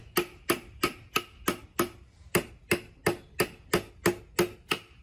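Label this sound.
wooden mallet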